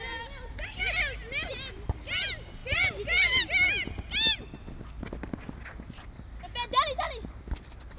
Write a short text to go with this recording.
schoolklas speelt voetbal, schoolchildren playing soccer